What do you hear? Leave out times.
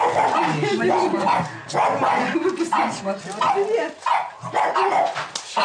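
A dog barking, with people talking at the same time.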